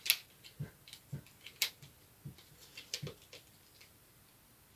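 Scattered small clicks and taps of a plastic CD jewel case being handled and opened, stopping about three and a half seconds in.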